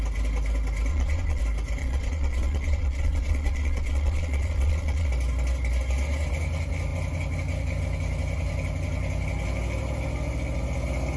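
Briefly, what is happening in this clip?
Freshly rebuilt 302 Windsor V8 in a 1969 Ford F100, with a big cam and long-tube headers, idling loud and steady through its exhaust while warming up after the rebuild.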